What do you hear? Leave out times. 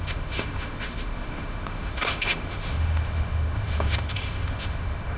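Tennis balls struck by rackets in a rally.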